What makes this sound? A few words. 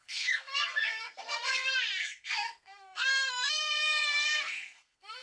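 baby laughter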